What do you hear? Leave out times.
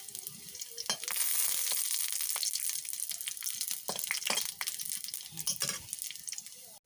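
Small dry fish frying in hot oil in a wok, crackling with many short ticks.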